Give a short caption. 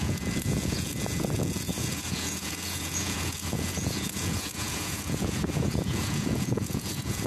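Stick (shielded metal arc) welding.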